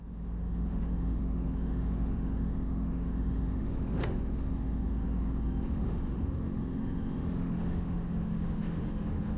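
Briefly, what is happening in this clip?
TransJakarta city bus heard from inside the cabin while driving: a steady low engine hum whose pitch shifts up and down with speed, over road noise.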